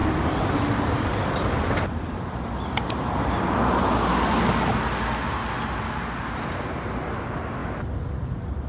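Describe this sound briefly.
Outdoor urban ambience with road traffic noise, in several short segments that cut abruptly from one to the next.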